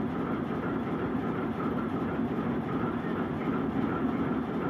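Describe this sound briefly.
ChME3 diesel shunting locomotive standing with its six-cylinder diesel engine idling, a steady, unchanging drone.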